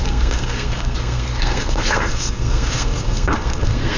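Tarot cards being handled and laid down on a cloth-covered table: a few faint taps and slides over a steady low hum.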